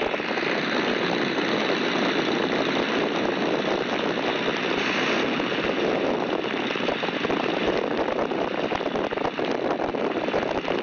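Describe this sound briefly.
Tiger Moth's de Havilland Gipsy Major four-cylinder inverted inline engine running steadily in flight, blended with the rush of slipstream wind in the open cockpit.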